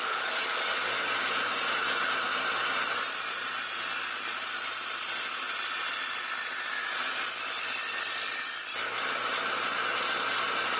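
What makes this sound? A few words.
bench grinder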